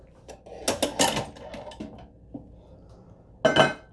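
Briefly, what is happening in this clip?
Metal rotisserie lifting tool hooking and pulling a stainless-steel mesh rotisserie basket out of an air fryer oven.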